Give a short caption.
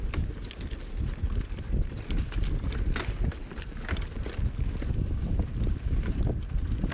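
Mountain bike descending a dirt trail at speed: a constant low rumble of wind buffeting the GoPro's microphone and the tyres rolling over dirt, with many irregular sharp clicks and rattles from the bike over bumps.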